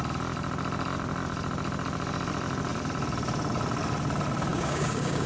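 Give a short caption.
Motorbike engine running steadily while riding along, mixed with wind rushing over the microphone.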